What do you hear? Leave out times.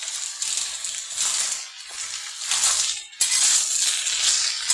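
Chopped nopales cooking in a clay pot, stirred with a spoon: repeated scrapes and knocks of the spoon against the pot over a steady hiss of sizzling.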